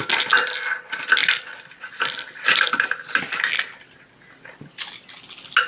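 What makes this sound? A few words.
kittens playing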